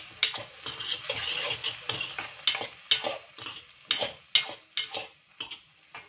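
Steel spatula scraping and knocking against a nonstick kadai as onions, tomato and spices are stirred and fried in hot oil, with a steady light sizzle underneath. The strokes come quickly and irregularly, then thin out and quieten near the end.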